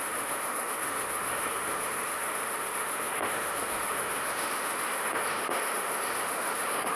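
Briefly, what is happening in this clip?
Fireworks shells bursting.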